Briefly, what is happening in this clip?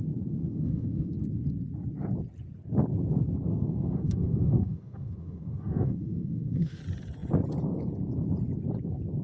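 Wind buffeting the microphone in a steady low rumble on choppy water, with water lapping at a kayak hull and occasional knocks and clicks from handling the fishing gear.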